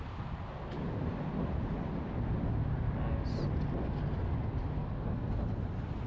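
Wind buffeting the microphone, a steady low rumble, with one short high chirp about three seconds in.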